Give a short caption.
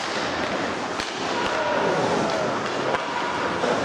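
Ice hockey play on a rink: skates scraping the ice, sharp clacks of sticks and puck hitting the boards, and players calling out.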